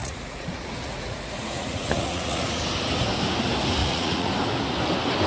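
Sea waves washing against a rocky shore, the surge swelling about two seconds in, with two light knocks, one at the start and one about two seconds in.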